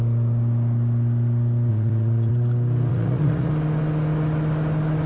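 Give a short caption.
Lada 2114 with a loud aftermarket exhaust, driving at a steady speed: the engine and exhaust drone holds one steady note.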